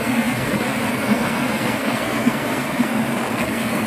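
Water pouring and rushing steadily into a ditch pool, a continuous splashing flow.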